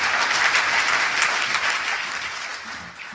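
Audience applauding, a steady clapping that fades away near the end.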